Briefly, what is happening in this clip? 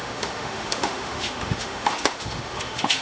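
Tennis rally on an outdoor hard court: a string of sharp hits of racket on ball and ball bounces at irregular intervals.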